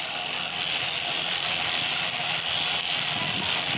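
Electric sheep-shearing handpiece running steadily as its comb and cutter work through the sheep's wool.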